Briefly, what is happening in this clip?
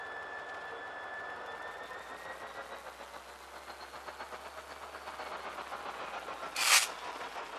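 CSX diesel-electric locomotive running with a steady high whine.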